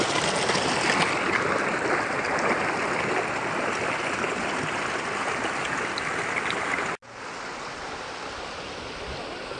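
Sita river's flowing water rushing steadily in the rainforest. About seven seconds in it cuts suddenly to a softer, more distant-sounding rush of water.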